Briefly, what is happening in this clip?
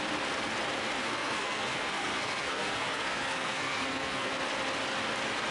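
A steady, even hiss of noise with a faint low hum beneath it, unchanging throughout, with no speech.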